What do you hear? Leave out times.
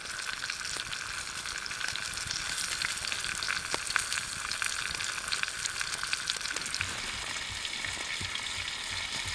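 Two whole fish frying in oil in a skillet over campfire embers: a steady sizzle with fine crackling pops.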